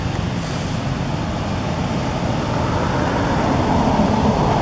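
Motor vehicle engine noise, steady at first, then swelling from about two seconds in and easing off near the end, as a vehicle passing by.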